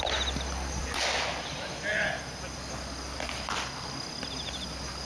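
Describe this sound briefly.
Outdoor ballpark ambience: insects chirping in short, repeated high trills.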